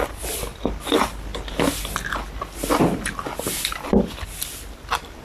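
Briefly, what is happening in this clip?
Close-up eating: biting and chewing grilled green chili and rice, with wet mouth clicks and smacks.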